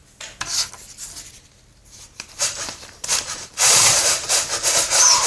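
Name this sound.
LEGO motor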